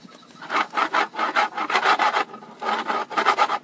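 Metal rasping in a quick series of short scraping strokes, in two runs with a brief pause between them.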